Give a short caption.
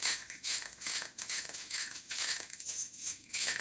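Handheld pepper grinder being twisted.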